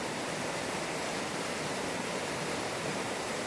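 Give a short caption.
Steady rush of fast-flowing canal water churning around an elephant wading chest-deep in it.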